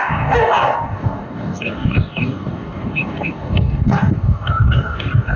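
Birds chirping over the low rumble of wind and road noise on a moving bicycle's camera, with a distant siren wailing slowly up and down in the second half. A short rush of noise comes right at the start.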